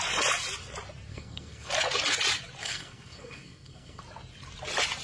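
Water sloshing and splashing as a wet cast net is pulled out of shallow water and gathered by hand, in three short bursts: near the start, around two seconds in and about five seconds in.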